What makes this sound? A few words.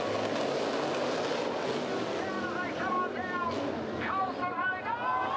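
race car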